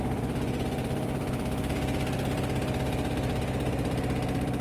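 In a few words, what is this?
boat engine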